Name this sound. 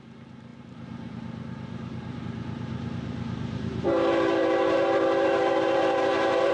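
freight train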